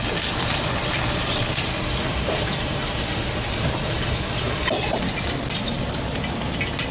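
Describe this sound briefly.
Kitchen sounds.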